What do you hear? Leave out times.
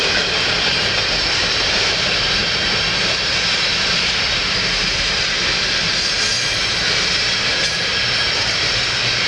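Canadian Pacific freight train's covered hopper cars rolling past: a loud, steady rumble of steel wheels on the rails.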